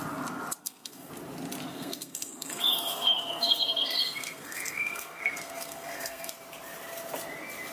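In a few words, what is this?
bird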